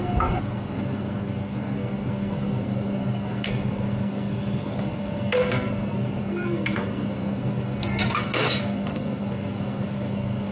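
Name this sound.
kitchen utensils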